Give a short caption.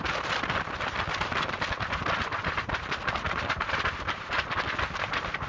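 Small skiff running across open water: a steady rush of wind buffeting the microphone and water along the hull, over the low drone of the boat's motor.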